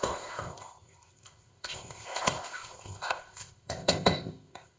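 A spatula stirring chunks of beef in a wet yogurt-and-spice masala in a pot: wet squelching and scraping in three short spells, with a few sharp clicks near the end.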